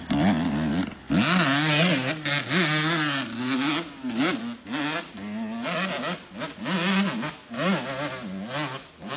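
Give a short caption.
Dirt bike engines revving up and down as the bikes ride through on a muddy trail, with repeated rises and falls in pitch from throttle blips. Several bikes go past one after another.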